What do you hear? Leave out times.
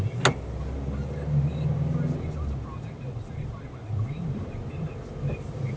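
Steady low road and engine rumble of a moving car, heard from inside its cabin.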